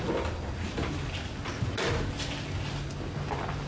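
A few short knocks and handling noises in a quiet room, with the sharpest knock about halfway through.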